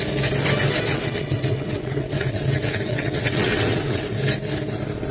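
Toothbrush bristles scrubbing dried thermal paste off a laptop's processor chip on the motherboard: a steady run of fine, scratchy brushing strokes.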